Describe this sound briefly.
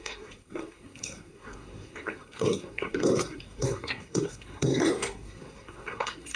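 Close eating sounds of people eating fried chicken and spaghetti: soft chewing and mouth smacks.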